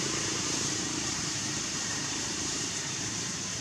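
Motor vehicle engine noise, a steady rumble that slowly fades.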